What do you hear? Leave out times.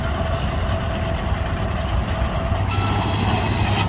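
Old belt-driven circular sawmill running with a steady mechanical din, powered over a long flat belt by a Case steam traction engine.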